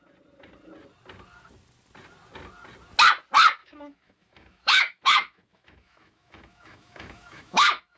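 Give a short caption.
West Highland white terrier puppy barking: about a dozen short, high yaps, many coming in quick pairs.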